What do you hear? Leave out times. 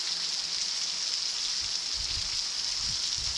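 Heavy rain falling steadily on roofs and paving, an even hiss, with a few brief low bumps.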